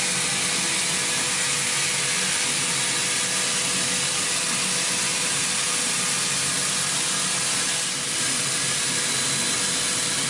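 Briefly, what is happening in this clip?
CNC machining centre's spindle running a CBN ball end mill in a light finishing cut on hardened 60 HRC die steel, with oil-mist coolant spraying: a steady hiss over a steady machine tone.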